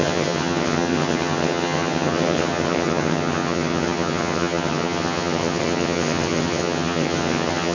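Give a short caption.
Sea surf breaking and washing up a beach in a steady rush of noise.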